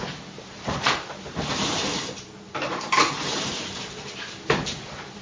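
Kitchen utensils clinking and rattling as a metal spatula is fetched from the counter, with a few sharp knocks.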